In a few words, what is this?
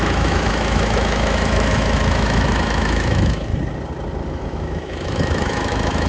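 diesel engine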